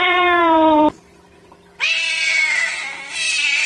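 A calico cat yowling one long drawn-out meow that rises then falls, in protest at having its claws clipped, breaking off about a second in. After a short quiet gap comes a second long, higher, slowly falling animal cry.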